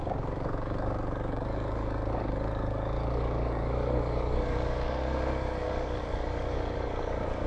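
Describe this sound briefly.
Kawasaki KLX dual-sport motorcycle's single-cylinder engine running steadily under load on a rough, rocky track, with clattering from the ground.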